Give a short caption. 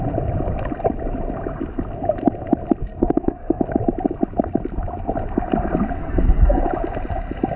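Underwater gurgling and bubbling picked up by an action camera held below the surface while snorkeling over a reef. Clusters of rapid clicks come several times.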